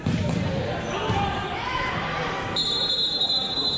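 A basketball being dribbled on a gym's wooden floor, echoing in the hall amid players' and spectators' voices. About three quarters of the way in, a referee's whistle blows one long, steady note.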